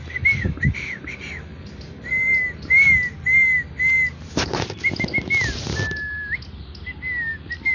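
Runs of short, high whistled notes, each rising and falling, repeated a few times a second, with one longer held note about five and a half seconds in. A sharp knock comes about four and a half seconds in.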